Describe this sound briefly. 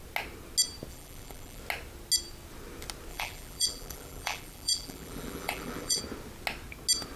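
A small handheld device clicking and beeping over and over: each sharp click is followed a moment later by a short high beep.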